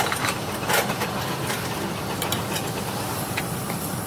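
Steel gear plates and brake discs of a road grader's wheel hub clinking against each other and the hub housing as they are lifted out by hand: a few scattered sharp metallic clinks, the loudest about a second in, over a steady low hum.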